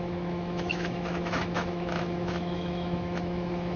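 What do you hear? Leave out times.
Steady low electrical hum.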